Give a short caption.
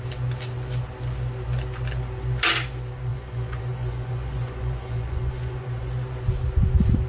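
A spoon and a small tool scraping and picking casting sand off a freshly cast silver piece held in pliers over a metal tray: light scratching and small clicks.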